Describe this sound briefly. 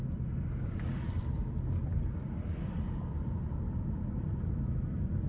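Steady car road noise heard from inside the cabin: engine and tyres making a low rumble with a constant low hum.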